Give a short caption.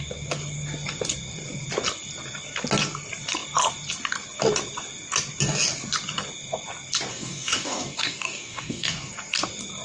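Close-up wet chewing and biting of chewy cilok tapioca balls in chili sauce, with many short clicks throughout as a fork works in a metal bowl, over a faint steady high whine.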